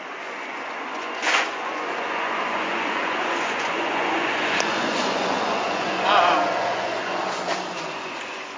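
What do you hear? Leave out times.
A passing vehicle.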